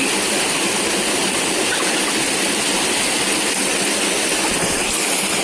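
Steady rush of flowing river water, a smooth even hiss that grows a little brighter about five seconds in.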